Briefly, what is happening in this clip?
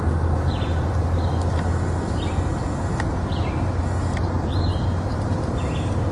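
Outdoor ambience.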